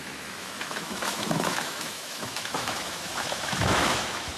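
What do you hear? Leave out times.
A felled beech tree coming down: a few sharp cracks of breaking wood.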